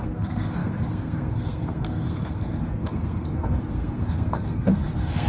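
Gloved hand rubbing and scraping grease over a steel plough mouldboard with faint ticks, coating it against rust, over a steady low engine hum. Wind rushes on the microphone near the end.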